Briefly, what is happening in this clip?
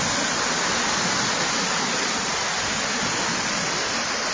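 Loud, steady rush of river rapids, white water tumbling over rocks.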